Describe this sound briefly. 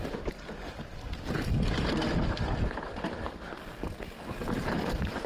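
Mountain bike descending a dirt and rock trail: knobby tyres rolling and crunching over the ground, with the bike rattling and clattering over bumps.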